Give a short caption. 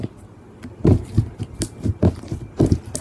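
Homemade glue slime squeezed and pressed by hand.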